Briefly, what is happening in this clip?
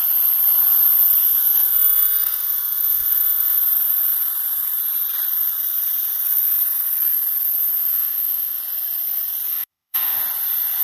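Steady high hissing noise, broken off abruptly by several short cuts.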